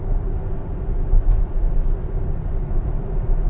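Steady road and tyre noise of a Tesla electric car cruising at about 70 km/h, a low rumble with a faint steady hum and no engine sound.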